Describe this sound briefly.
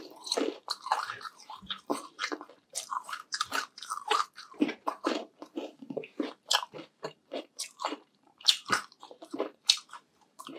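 A person biting and chewing crunchy food close to the microphone: a steady run of irregular crunches and chews.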